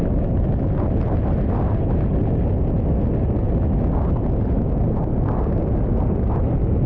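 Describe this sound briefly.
Victoria Falls' steady, heavy roar of falling water, deep and rumbling.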